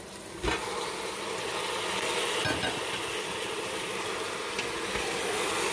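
Raw chicken pieces tipped into a pot of hot oil: a thump about half a second in as they land, then steady sizzling as a wooden spoon stirs them. Two sharp knocks come near the middle.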